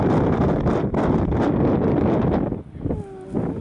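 Gusting wind buffeting the microphone, easing about three seconds in, when a short pitched call with a falling pitch is heard.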